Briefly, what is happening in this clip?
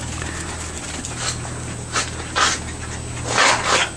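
Corgis panting as they play-chase, with many short sharp sounds scattered through.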